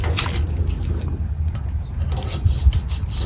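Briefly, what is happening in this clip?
Light metal-on-metal scraping and clicking of a feeler gauge drawn through the air gap between the ignition coil and the flywheel magnet of a Kohler Magnum 18 engine, with the flywheel turned by hand, checking the coil gap.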